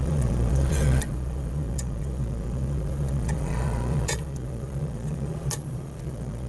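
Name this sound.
lock pick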